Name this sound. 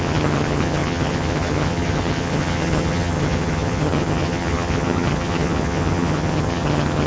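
race car engine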